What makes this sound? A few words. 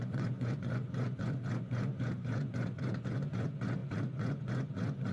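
car engine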